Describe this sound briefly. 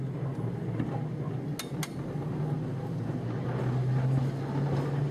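Electric tram moving off and running along the track, heard from its open upper deck: a steady low hum over a rumbling noise, with a few sharp clicks.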